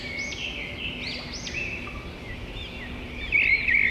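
Birds chirping and twittering in a birdsong ambience: many short, quick calls that rise and fall in pitch, overlapping one another, growing louder near the end.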